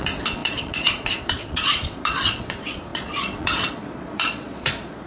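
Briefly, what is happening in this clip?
A spoon clinking and scraping against a bowl while melted butter is scraped out of it. A few scattered knocks come first.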